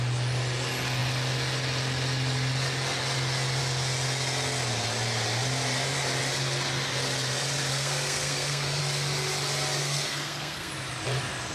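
John Deere hot stock pulling tractor's turbocharged diesel engine held at full power as it drags the weight sled: a loud steady drone with a high hiss over it. About ten and a half seconds in, the engine drops off as the pull ends, and a brief thump follows.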